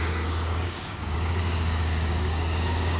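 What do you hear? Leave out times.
Heavy diesel engine of a Shantui crawler bulldozer running steadily under load as it pushes soil.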